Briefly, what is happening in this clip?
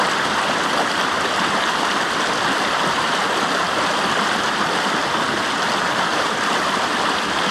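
Shallow mountain stream running over rocks, a steady rush of water.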